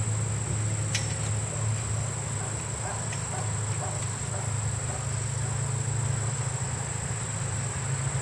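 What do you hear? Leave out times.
Insects, crickets or similar, keeping up a steady high-pitched drone, over a steady low hum.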